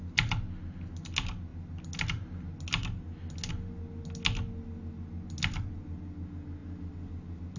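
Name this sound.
computer keyboard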